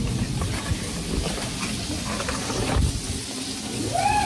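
Sausages frying in a pan, a steady low sizzle, with a single knock about three seconds in.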